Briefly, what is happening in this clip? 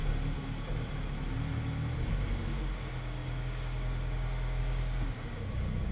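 Schäffer 9530 T telehandler's diesel engine running, heard from inside the cab, its speed rising and falling as the hydraulic boom is worked.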